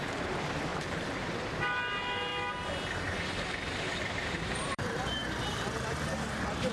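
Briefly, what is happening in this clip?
Busy road traffic running steadily, with car horns honking.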